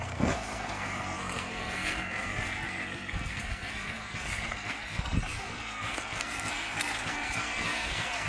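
Honda CR250 single-cylinder two-stroke motocross engine running and revving under throttle as the bike is ridden over sand and dirt, with a sharp rise in pitch near the end.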